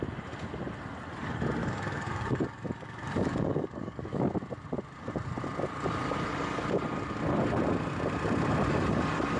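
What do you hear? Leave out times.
Motorcycle running along a street, with wind buffeting the microphone in uneven gusts.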